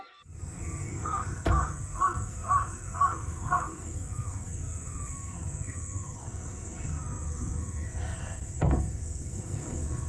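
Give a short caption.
Asian small-clawed otters calling with high squeaky chirps.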